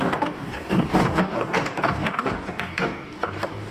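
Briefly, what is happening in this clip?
Plastic air-cleaner housing lid clicking and knocking as it is unfastened and lifted off, and the pleated air filter pulled out.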